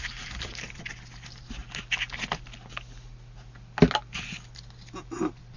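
Hands handling a small LiPo battery and its wire leads in a foam glider's fuselage: scattered small clicks and rustles, with one sharp click about four seconds in.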